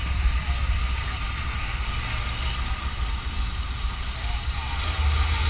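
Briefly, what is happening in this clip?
Road traffic passing close by: heavy trucks and a minibus going past over a steady low hum.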